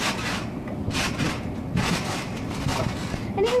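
Someone bouncing on a trampoline: a series of short landings on the mat, two of them sharper thumps about a second apart midway. A voice starts near the end.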